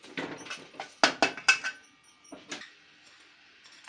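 Wooden spoon stirring boiled chickpeas in an aluminium pot, scraping and knocking against the pot several times. The stirring stops a little under three seconds in, leaving a faint sizzle from the frying masala.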